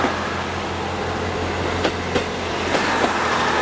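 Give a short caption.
KiHa E130 series diesel railcar pulling away from a station.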